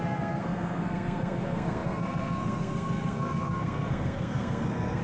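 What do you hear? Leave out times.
GE diesel-electric locomotive approaching with a passenger train. The engine throbs under a steady whine, and both grow louder as it nears.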